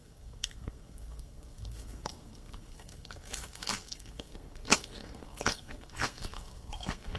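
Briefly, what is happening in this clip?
Close-miked chewing of a crunchy mouthful.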